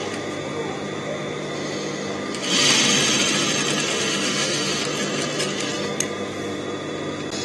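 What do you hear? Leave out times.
Sewing machine stitching spunbond fabric, topstitching a side edge, in two short runs.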